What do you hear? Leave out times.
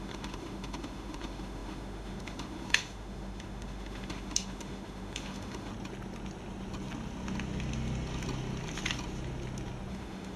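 Plastic pieces of a pyramid-shaped twisty puzzle clicking and scraping as its layers are turned by hand.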